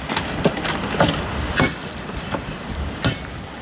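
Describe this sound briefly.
Machete chopping into branches: a run of sharp blows.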